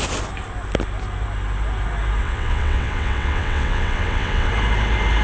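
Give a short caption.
Approaching train: a low rumble that grows steadily louder as it nears.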